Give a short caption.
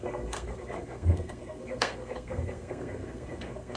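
Small clicks and knocks of bar clamps being set and tightened on a vintage archtop guitar body during a cleat repair.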